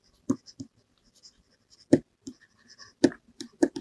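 A stylus writing by hand on a pen tablet: faint, irregular short ticks and scratches as the strokes of the letters go down.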